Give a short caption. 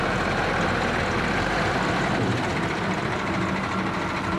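Cummins 6CTA8.3 turbocharged inline-six diesel of a 1990 BMY M939A2 5-ton 6x6 army truck running as the truck drives past, its pitch slowly rising and falling.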